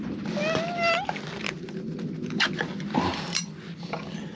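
Tortoiseshell cat meowing once, a single rising call about half a second in, as it asks for more food. A few sharp clicks follow in the second half.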